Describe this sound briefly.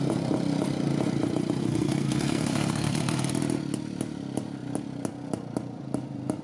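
IZh-49 motorcycle's single-cylinder two-stroke engine running as it is ridden around, with an even rapid exhaust beat.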